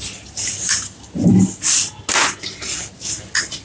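Wooden rolling pin (belan) rolling out a round of stiff maida dough on a hard counter: faint, scattered rubbing and rustling strokes, with a few light knocks of the pin, the loudest a little after two seconds in.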